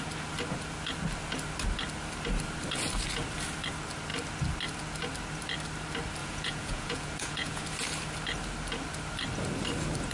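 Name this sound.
clock movement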